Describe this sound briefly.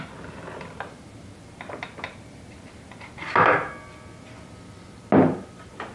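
Light metallic clicks and knocks from a Triton TA235CSL circular saw being checked by hand, its safety guard worked and its blade turned.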